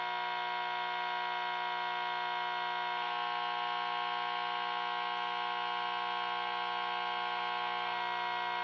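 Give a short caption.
RCA 9-X-562 tube AM radio giving a steady hum and buzz through its speaker while being powered up at reduced voltage. The owner puts the hum down to an electrolytic capacitor that has probably failed.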